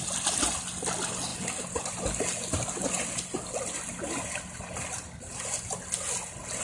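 Lake water splashing and lapping as a swimmer paddles and kicks close to a wooden dock, with many small irregular splashes and trickles.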